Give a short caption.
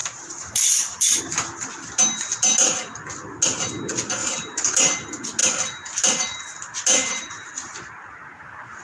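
Irregular metallic clicks and clinks from a socket wrench and spark-plug socket on the cylinder head as spark plugs are fitted and tightened.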